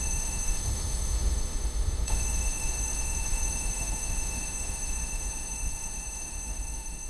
the sound made by a desk lamp with burned-out bulb